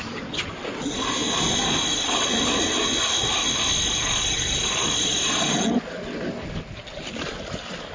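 A steady mechanical whir with a high whine, lasting about five seconds and cutting off suddenly, over low boat and wind noise.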